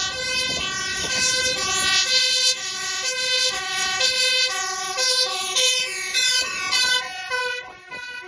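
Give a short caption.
Two-tone hi-lo siren of a fire-service DAF hook-lift truck, alternating steadily between two pitches over engine and road rumble.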